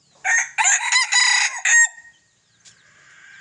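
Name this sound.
rooster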